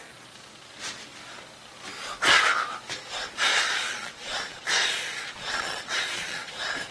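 A man breathing hard from exertion during push-ups: one loud gasp about two seconds in, then quick, sharp breaths about two a second.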